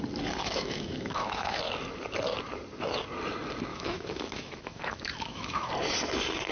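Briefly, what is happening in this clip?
Crunchy food being bitten and chewed close to the microphone.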